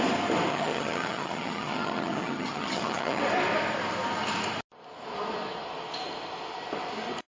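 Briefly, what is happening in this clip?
Airport terminal ambience: a steady hum with indistinct voices in the background.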